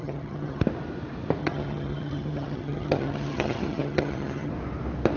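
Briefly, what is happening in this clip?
Fireworks and firecrackers going off across a city.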